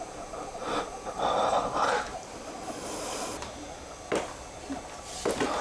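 Paper being handled: rustling and crinkling of notepad pages and crumpled paper, with several sharp snaps, the loudest about one and a half seconds in.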